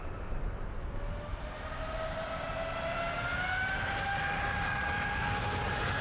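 Twin jet engines whining, rising in pitch over a few seconds and then holding steady and louder: the Rolls-Royce Trent XWB engines of an Airbus A350-941 spooling up to takeoff power.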